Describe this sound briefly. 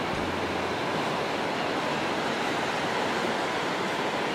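Ocean surf washing steadily onto a sandy beach.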